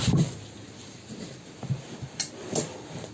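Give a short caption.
Pliers and hands working on a Classic Mini's cast-iron brake master cylinder: scattered clicks, scrapes and knocks of metal tools on the part.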